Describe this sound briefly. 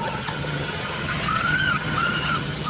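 Baby macaque crying for its absent mother with short coo calls that rise and fall in pitch.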